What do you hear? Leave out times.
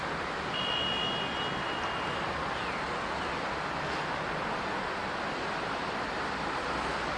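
Steady roar of distant road traffic, an even wash of noise with a faint low hum.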